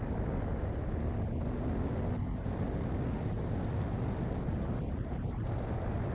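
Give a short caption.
Wind rushing over the microphone of a moving motorcycle, with the BMW R1200GS Adventure's flat-twin engine running steadily underneath.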